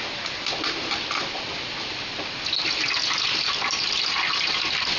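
A few short clicks, then milk pouring from a plastic packet into a steel pot of raw eggs as a steady liquid splashing that starts a little past halfway.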